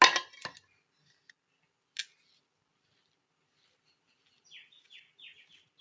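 Two sharp knocks against a steel mixing bowl just after the start, the first the loudest, and a lighter tick about two seconds in. Later, about five seconds in, a quick run of six or so short, falling chirps from a small bird.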